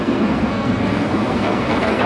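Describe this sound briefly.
A London Underground Northern Line tube train running through a tunnel, heard from inside the carriage. The wheels on the rails make a steady rumble, with scattered sharp clicks and knocks.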